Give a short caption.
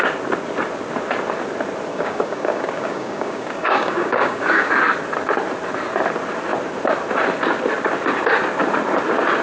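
Cardboard packaging being handled and opened: scattered small crackles and taps as the box lid and its tape are pulled free.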